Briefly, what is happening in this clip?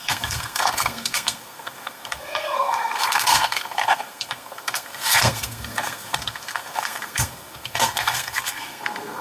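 Irregular clicks and knocks of a die-cast Bburago model car being handled and turned over on a silicone work mat, its plastic and metal parts tapping and rattling.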